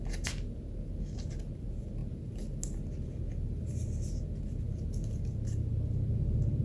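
A trading card being slid into a plastic card sleeve and handled: faint scratchy rustles and small ticks, over a low hum that grows louder near the end.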